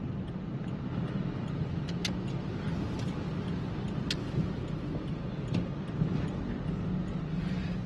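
Cabin sound of a Volkswagen Polo TSI GT's turbo petrol engine running on CNG while driving in traffic: a steady low engine and road rumble. A few sharp clicks are spread through it.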